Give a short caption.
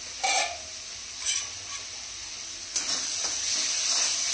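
Food sizzling in a pan while a metal spoon stirs and scrapes against it.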